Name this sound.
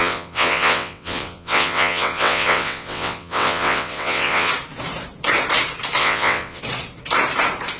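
clapping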